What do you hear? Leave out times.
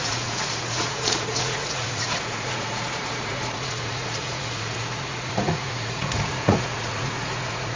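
Steady low mechanical hum.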